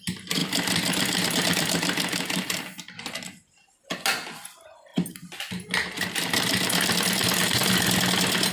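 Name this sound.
sewing machine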